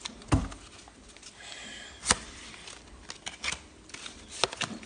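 Pokémon trading cards being handled and shuffled: scattered soft flicks and taps of card stock, with a low thump about half a second in and a sharper tap about two seconds in.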